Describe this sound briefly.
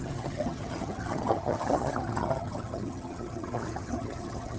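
Water splashing and trickling at the surface beside a boat while a hooked bass is reeled in, over a steady low hum.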